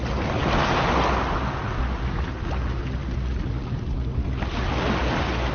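Small waves washing in against an ice-crusted rocky shoreline, surging twice, about a second in and again near the end, over a steady low rumble.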